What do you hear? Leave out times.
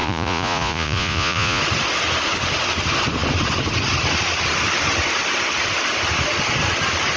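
Steady rush of wind and rain on the microphone at the open door of a moving train in heavy rain.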